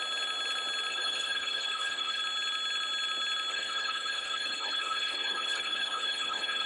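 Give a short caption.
Level-crossing warning bell ringing continuously with a fast, even trill.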